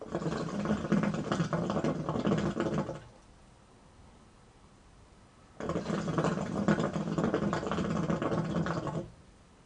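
Hookah water bubbling as two long pulls are drawn through the hose, each lasting about three seconds with a quiet pause between them.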